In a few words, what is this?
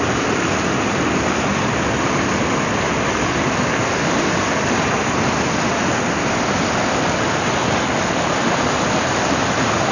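creek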